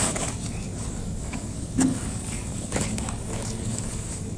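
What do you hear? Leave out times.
A kitten pawing and pouncing on a woven plastic cement sack.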